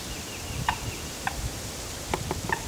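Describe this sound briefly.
Turkey calls.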